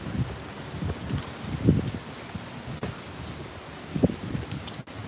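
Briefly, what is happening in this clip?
Wind buffeting and handling noise on a hand-held phone's microphone while walking: a faint, irregular run of soft low thumps and rustles.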